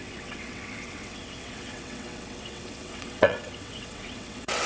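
Diced onions and garlic frying in oil in a clay pot, sizzling faintly at first, with a single knock about three and a half seconds in. Near the end the sizzling suddenly gets much louder and more crackly.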